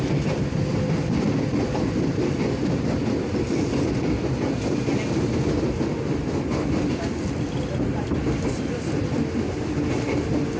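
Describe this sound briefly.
Electric commuter train running, heard from inside the passenger car.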